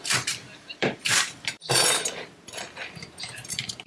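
Kitchen knife chopping crispy bacon on a chopping board: several sharp cuts in the first half, the loudest about two seconds in, then faint small clicks.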